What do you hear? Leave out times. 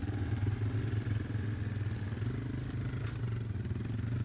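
Small motorcycle engine running at low revs as the bike labours through deep mud.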